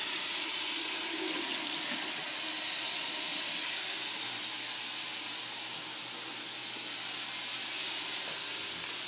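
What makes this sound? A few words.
water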